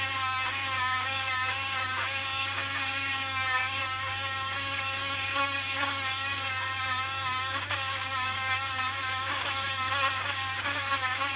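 Dremel rotary tool with a sanding drum running at speed, sanding a small steel axe head cut from a railroad spike. It gives a steady whine with many overtones that wavers a little in pitch as the drum is pressed against the metal.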